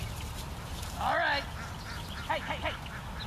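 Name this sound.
sheep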